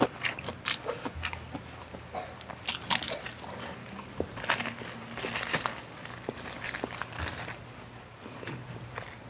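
Crispy fried chicken (Jollibee Chickenjoy) being bitten and chewed close to the microphone, with loud crunches in clusters and the paper wrapper crinkling in the hand.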